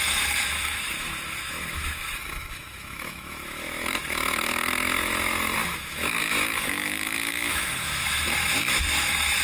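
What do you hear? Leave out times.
Motocross dirt bike engine being ridden hard, its revs rising and falling again and again through jumps and turns, heard from a camera on the bike, with sharp knocks from bumps and landings.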